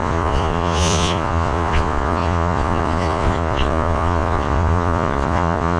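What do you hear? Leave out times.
A man chewing a mouthful of soft, runny apple dump cake, with a few faint mouth clicks, over steady outdoor background noise.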